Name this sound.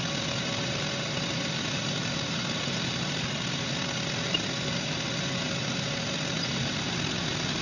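machine hum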